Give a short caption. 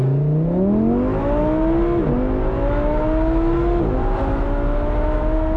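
Audi R8 V10 with a valved aftermarket exhaust under hard acceleration.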